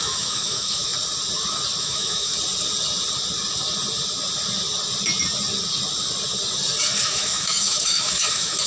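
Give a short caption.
Oiled stuffed paratha frying on a hot tawa, a steady sizzle.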